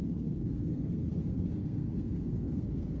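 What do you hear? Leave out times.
Jet airliner engines at takeoff power, heard from inside the cabin over the wing as a loud, steady, deep rumble during the takeoff roll down the runway.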